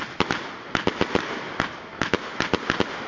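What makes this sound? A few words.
firework cake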